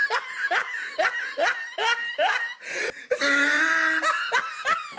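A person laughing, high-pitched, in quick rising "ha" bursts about two or three a second, broken about three seconds in by a long held squeal before the bursts resume.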